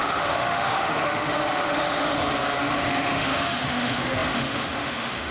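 A pack of racing motorcycles running at high revs around a circuit, several engines overlapping, their pitch rising and falling.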